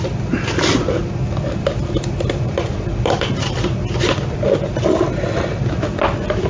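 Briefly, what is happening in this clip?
Scissors cutting a round eye hole in a paper plate: a string of faint, irregular snips, with the paper crackling as the plate is turned.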